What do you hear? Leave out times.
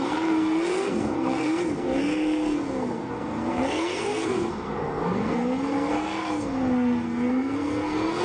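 1100-wheel-horsepower Corvette drift car sliding through a drift: its engine revs rise and fall again and again as the throttle is worked, over the hiss and squeal of the rear tyres spinning.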